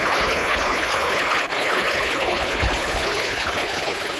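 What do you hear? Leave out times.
Shallow river running over a stony bed: a steady, gentle rush of water.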